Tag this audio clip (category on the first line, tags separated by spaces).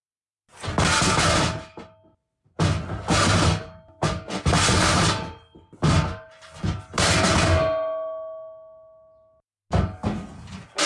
Sound effects > Other
crash catastrophe muddle tragic wedge cargo clutter mayhem mess fall roll throw loads attic devastation percussive disaster stock havoc jumble pull shipwreck wreakage shatter disorder metal flooring chaos bazaar tragedy